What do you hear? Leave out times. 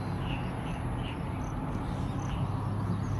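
Birds chirping in many short, scattered calls over a steady background hiss and a low hum.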